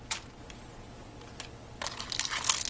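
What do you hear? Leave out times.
Trading cards being handled and flipped through by hand: scattered short clicks and brief crinkling rustles.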